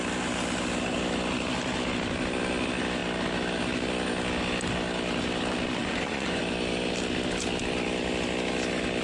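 Gas chainsaw running at a steady high speed, cutting into a palm trunk.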